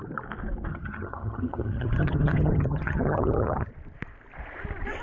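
Pool water heard through a submerged GoPro: muffled gurgling, bubbling and rushing water, with louder surges in the middle. The camera breaks the surface near the end and the sound turns brighter and splashier.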